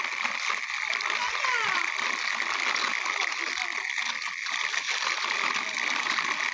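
Plastic toy backhoe loader pushed back and forth by hand on concrete, its wheels and gearing making a steady grinding rattle. A brief falling squeak comes about one and a half seconds in.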